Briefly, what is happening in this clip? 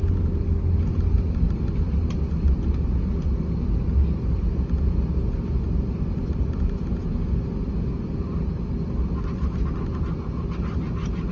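Steady low rumble of an Airbus A321-231's IAE V2500 jet engines and airflow, heard inside the passenger cabin.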